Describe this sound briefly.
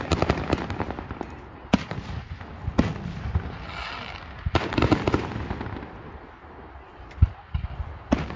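Aerial fireworks display: many shells bursting with sharp bangs, coming in quick clusters.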